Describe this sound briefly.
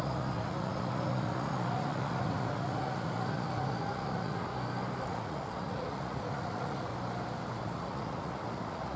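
A motor vehicle engine.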